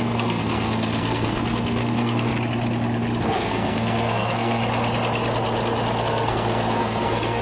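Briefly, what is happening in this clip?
Bulldozer engine running steadily, heard from on board the machine.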